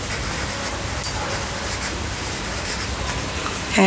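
Pencil writing on a paper textbook page: faint scratching strokes as a single word is written out by hand.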